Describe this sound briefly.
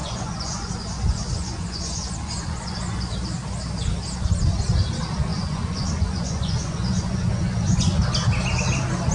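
Outdoor ambience of continuous high, rapid chirping over a low steady hum.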